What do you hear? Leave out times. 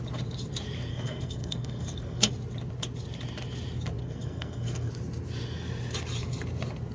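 Light clicks and rubbing of metal and plastic parts as a power steering cooler and its lines are worked into place by hand.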